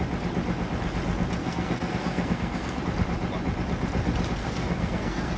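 Boat's engine humming steadily while under way, with wind and water noise.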